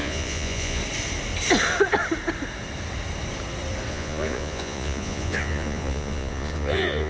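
Women's voices in short bursts of laughter and chatter, loudest about one and a half seconds in and again near the end, over a steady low rumble.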